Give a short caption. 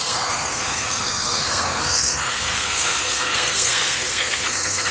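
Pressure washer jet spraying greasy engine parts, the lifter guide trays beside an oil pan.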